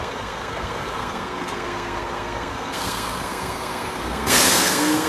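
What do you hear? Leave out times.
Mack LEU garbage truck's engine revving to drive the hydraulics as the front-mounted can is raised over the cab and dumped.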